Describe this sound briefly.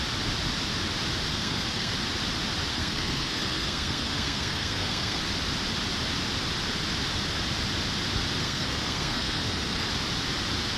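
Steady rush of river water pouring over a low concrete weir, an even roar with no breaks.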